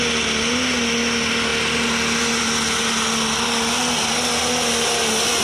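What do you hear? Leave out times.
Pro Stock pulling tractor's turbocharged diesel engine running flat out under load during a pull.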